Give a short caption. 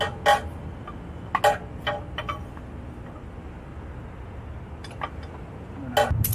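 Metal crash-cage parts and bolts clinking and tapping as they are handled and fitted.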